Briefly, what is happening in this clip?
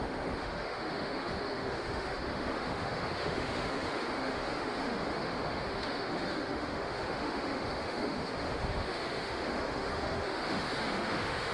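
Whitewater rapids rushing and churning steadily around a kayak, heard close up, with wind buffeting the action camera's microphone.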